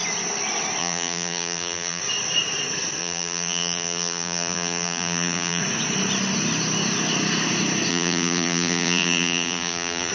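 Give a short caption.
Steady high-pitched drone of insects such as crickets or cicadas in open countryside.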